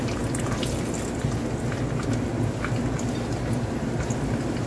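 Bacon frying in its grease in a wok skillet: a steady sizzle with frequent small crackles and pops.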